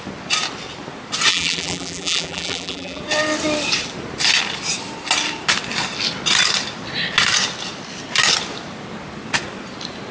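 Kitchen utensils and dishes clinking and knocking against each other, about ten sharp, separate clatters at irregular intervals, as things are handled while cooking.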